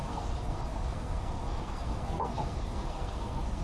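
A hand tool working a fastener at a pickup tailgate's hinge: one short click about two and a half seconds in, over a faint steady background noise.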